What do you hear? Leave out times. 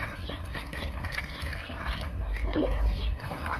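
Two ducklings splashing and paddling in a shallow plastic paddling pool, the water sloshing and dripping in short, scattered splashes.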